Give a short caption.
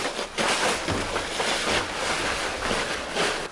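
Rustling of cloth and plastic with irregular knocks and clicks as things are handled inside a small van's cabin: a bag or cloth is shaken out and a cabinet drawer and plastic container are handled.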